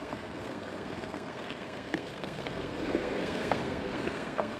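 Diesel engine of a JCB telehandler running as the machine drives over rough ground, with four sharp knocks from about two seconds in.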